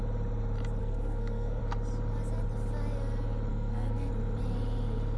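Outboard motor running steadily with an even low hum, driving a small sailing catamaran under way.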